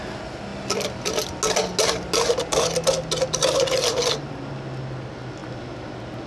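Wire whisk clicking and scraping against a stainless steel mixing bowl as a thick pecan topping is worked out of it: a quick, irregular run of light metallic clicks that stops about four seconds in.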